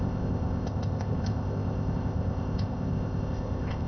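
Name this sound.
computer mouse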